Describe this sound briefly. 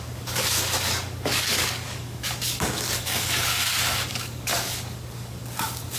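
Pen scratching and rubbing along foam board as it traces around a cut-out piece, with the board and paper sliding and rustling on a cutting mat in a few rough swishes.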